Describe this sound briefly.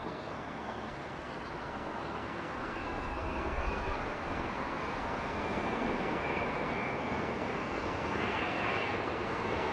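Boeing 767 twin-engine jet airliner landing and rolling out: a loud engine roar with a whine that falls steadily in pitch.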